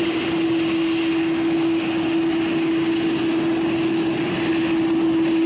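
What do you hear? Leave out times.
Steady jet airliner engine noise at idle: a constant drone with one steady tone over a broad hiss, holding level throughout.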